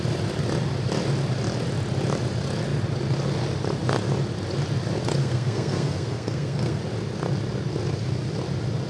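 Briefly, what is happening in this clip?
A steady, low engine drone, with a few faint clicks and taps on top.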